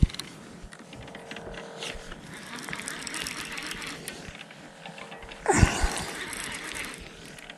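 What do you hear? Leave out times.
Handling noise from fishing rods and a baitcasting reel.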